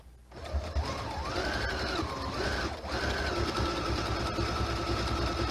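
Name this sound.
sewing machine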